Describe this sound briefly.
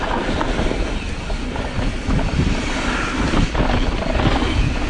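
Mountain bike riding fast down a dirt singletrack: steady wind rushing over the microphone, with knobby tyres rolling on dirt and the bike's chain and frame rattling over bumps.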